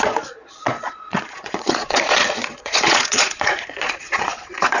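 Foil trading-card pack wrapper crinkling and tearing as it is opened by hand, a busy run of irregular crackles.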